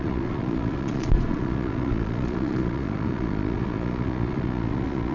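Watercress being pushed down into a pot on the stove, with one sharp knock a little over a second in and a faint tick shortly after, over a steady background hum.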